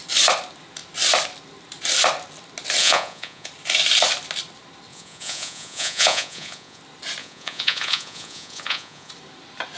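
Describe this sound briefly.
Kitchen knife cutting vegetables on a cutting board, each stroke a sharp knock.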